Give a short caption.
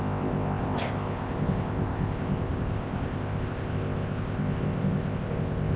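City street traffic.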